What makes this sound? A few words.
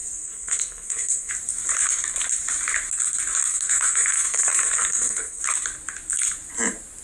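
snack bag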